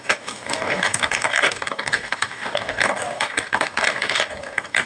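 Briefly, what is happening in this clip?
Irregular small clicks, scrapes and rattles of gloved hands working a moped's seat latch under the plastic rear bodywork to free the seat.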